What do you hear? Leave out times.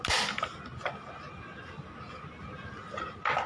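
Sharp plastic clicks and knocks from a handmade PVC miniature truck cab being handled and set down, about seven in all, irregularly spaced.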